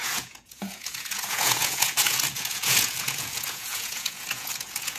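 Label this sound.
tissue paper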